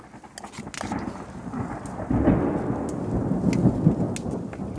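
A long roll of thunder rumbles low, building about a second in and loudest through the middle, over steady rain. A few light clicks of a spoon against the plate and bowl come through on top.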